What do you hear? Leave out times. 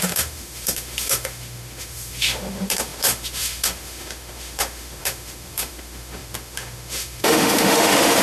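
Small magnetic balls clicking as they snap together, a scattering of sharp clicks while a wheel built from magnetic balls is pressed onto a magnetic-ball car body.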